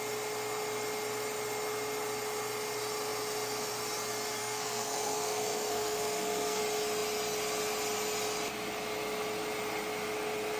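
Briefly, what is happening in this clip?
Vevor portable refrigerant recovery machine starting up and running steadily on slow recovery, its compressor pumping refrigerant out of an air-conditioning system into a recovery tank, with a constant humming tone.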